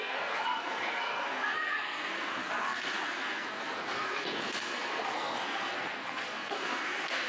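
Ice hockey game sounds in a rink: steady chatter of spectators' voices, with a few sharp clacks and knocks from sticks, puck and boards during play, the clearest around the middle and near the end.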